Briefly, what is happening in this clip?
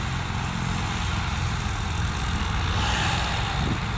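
A heavy engine running steadily with a low rumble.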